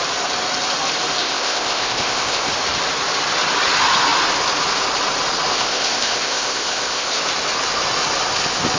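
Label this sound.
bus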